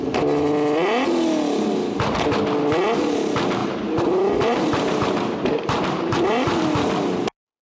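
Infiniti G-series sedan's V6 being revved over and over through its exhaust, the pitch climbing and falling back in quick blips about once a second. The sound cuts out for a moment near the end.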